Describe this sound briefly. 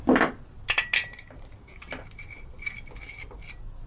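Small metal parts of a sewing machine motor (bolts, washers, housing) clinking and ticking as they are handled: a run of light metallic ticks.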